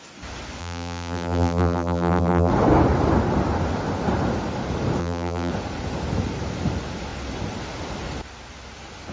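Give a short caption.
Thunderstorm: two long rolls of thunder over steady rain.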